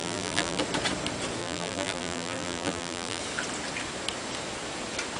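European badger eating peanut butter: faint, irregular small clicks and smacks of chewing and licking over a steady low hiss.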